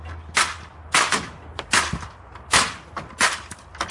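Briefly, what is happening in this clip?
A small hatchet (JXE JXO mini camping hatchet) chopping into wood.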